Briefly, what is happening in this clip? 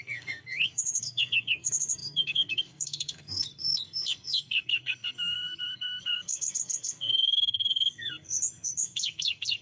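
Hill blue flycatcher singing vigorously: a long, unbroken run of varied phrases, fast trills and slurred whistles.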